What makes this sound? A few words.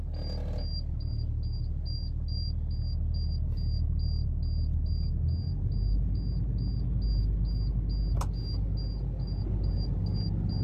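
diesel truck engine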